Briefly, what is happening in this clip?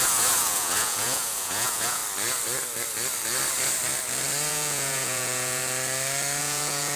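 Homelite two-stroke chainsaw bucking firewood logs.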